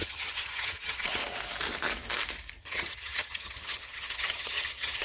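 Plastic bubble wrap crinkling and rustling with many small crackles as it is unwrapped by hand to free a small coin.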